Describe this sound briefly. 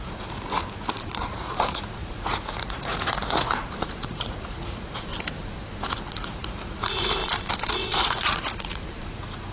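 Packaging handled and unwrapped by hand: a small cardboard box and a clear plastic bag crinkling and tearing open, in scattered bursts with quiet gaps and a few clicks.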